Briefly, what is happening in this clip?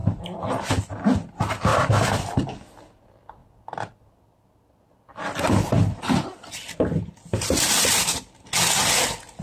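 Unboxing handling noise: a cardboard shoebox being opened, with tissue paper rustling and crinkling in irregular bursts and a few sharp knocks as a sneaker is moved about in the box.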